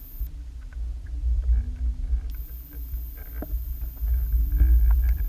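Uneven low underwater rumble of water flowing over an action camera's housing as the rig is drawn through the water behind the lures, with a few faint clicks and ticks. It swells about half a second in and again past the middle.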